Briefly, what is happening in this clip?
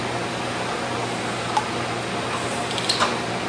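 Steady hum of a lab's fan or ventilation with a constant low mains-like drone. Over it come a few short, light clicks of a micropipette and plastic tubes being handled during pipetting.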